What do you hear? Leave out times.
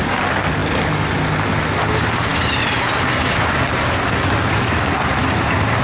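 A motor vehicle engine idling steadily with a low, even hum, under faint voices of people milling about outdoors.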